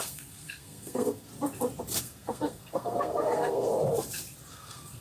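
Chickens clucking: a quick run of short clucks, then one loud, harsh call held for just over a second.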